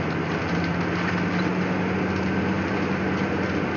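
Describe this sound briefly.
Car driving along, heard from inside the cabin: steady road noise under a low, even engine drone.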